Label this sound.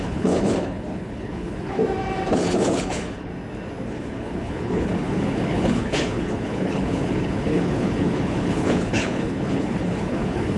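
train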